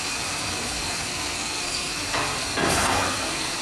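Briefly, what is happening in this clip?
Steady hissing noise of an AAC autoclave bay while a winch cart hauls cars of cured blocks along the rails out of the autoclave.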